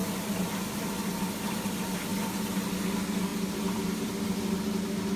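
Enma GS-series sound-proof plastic granulator running steadily: an even motor hum with a constant low drone and several steady tones over a broad noise, with no separate grinding knocks.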